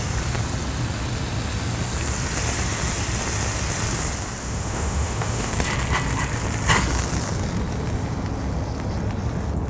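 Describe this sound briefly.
A flipped 80/20 beef smash-burger patty sizzling steadily on a Blackstone steel flat-top griddle.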